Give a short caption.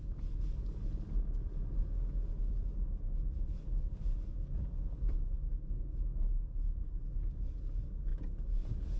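Car driving along a road, a steady low rumble of engine and tyres.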